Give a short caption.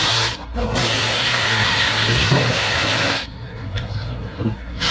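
Power wrench running in three bursts, spinning out the 17 mm bolts of a VW Beetle chassis's rear torsion-bar caps.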